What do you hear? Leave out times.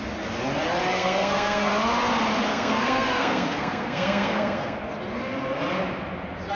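Midget race car engines running hard on a dirt track, their pitch rising and falling as they rev through the turns.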